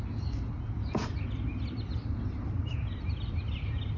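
Outdoor background noise with a low rumble and faint bird chirps, broken by one sharp click about half a second in.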